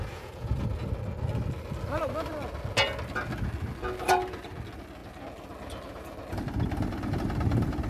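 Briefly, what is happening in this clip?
Mahindra 475 DI tractor's diesel engine running steadily.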